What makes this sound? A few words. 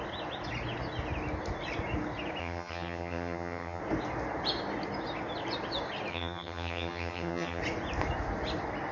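bird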